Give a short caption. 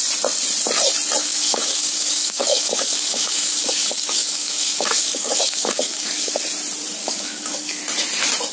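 Onions, garlic and green chillies sizzling in hot oil in a metal kadai, with a slotted steel spatula scraping and clinking against the pan as they are stirred.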